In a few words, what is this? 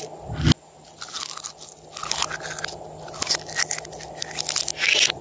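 slime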